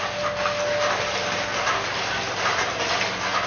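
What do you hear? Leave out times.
Joint servo motors of several Nao humanoid robots whirring and clicking as they dance, a dense, irregular mechanical clatter of small gear and motor noises.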